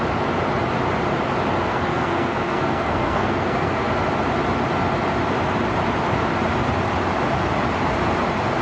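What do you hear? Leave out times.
Steady running noise of a diesel train on the Soya Main Line, heard from inside the carriage as an even rush with no breaks.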